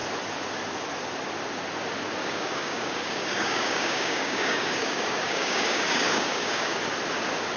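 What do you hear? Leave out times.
Ocean surf: a steady rush of waves that swells and eases.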